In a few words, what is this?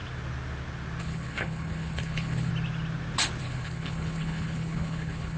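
duckling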